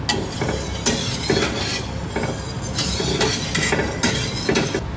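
A spatula stirring milk in a stainless steel pot as it heats, scraping and clinking against the pot's bottom and sides in irregular strokes about twice a second.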